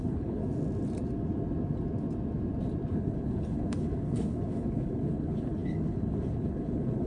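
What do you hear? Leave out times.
Airbus A350 cabin noise in flight: a steady, even roar of engines and airflow, with a faint steady whine above it. A few light clicks and rustles from cutlery being unwrapped from a cloth napkin.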